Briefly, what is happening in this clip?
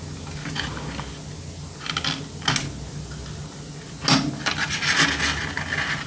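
Handling of a moulded plastic packaging tray as a lavalier microphone and its cable are worked free: scattered small clicks and brief rustles of plastic and cord.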